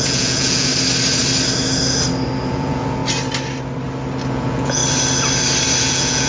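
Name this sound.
laser welder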